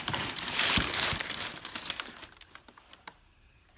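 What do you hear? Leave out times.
Soldering iron melting wire solder onto the lead seams of a stained glass lampshade, the flux sizzling and crackling.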